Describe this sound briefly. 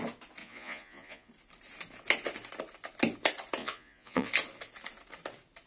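A metal spoon stirring thick cocoa cake batter in a plastic mixing bowl, working the cocoa powder in.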